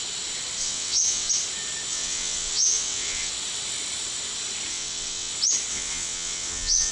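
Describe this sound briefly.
Outdoor ambience.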